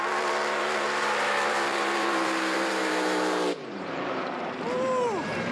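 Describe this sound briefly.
Supercharged, fuel-injected alcohol drag boat engine running hard through a pass.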